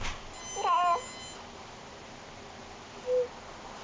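A baby's short, high-pitched squeal about a second in, followed near the end by a brief low hum from the same infant.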